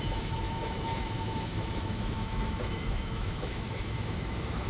Keelung, Taiwan - Train traveling through
Train traveling through, Sony PCM D50 + Soundman OKM II
台北市 (Taipei City), 中華民國